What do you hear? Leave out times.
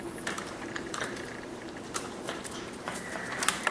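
English bulldog puppies gnawing on a chew and scrabbling over a plastic puppy pad: scattered sharp clicks, scrapes and crinkles.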